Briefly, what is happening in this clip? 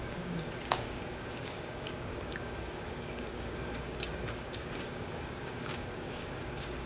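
A person eating with a metal spoon and chopsticks: scattered clicks and scrapes of utensils against a bowl and takeout containers.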